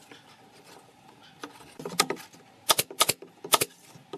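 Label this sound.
cordless drill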